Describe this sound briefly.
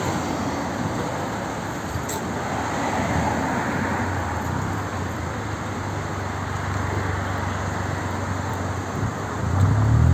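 Street traffic noise with a car passing.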